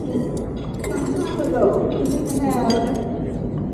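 Glasses and silverware clinking on dinner tables, several light clinks, over people talking at the tables.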